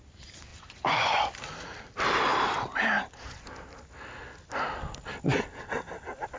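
A man breathing heavily close to the microphone: two loud exhales a second or so apart, then softer breaths and a run of quieter short sounds.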